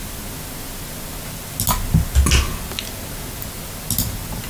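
A few separate clicks of computer keyboard keys and mouse buttons, about four, spread over the second half.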